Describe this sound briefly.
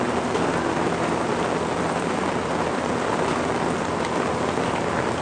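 Steady, even hiss-like noise with a faint low hum underneath; no one is speaking.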